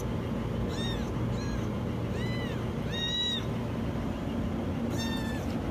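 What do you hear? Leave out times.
Kittens meowing in short, very high-pitched calls that rise and fall, coming in several runs, over a steady low background hum.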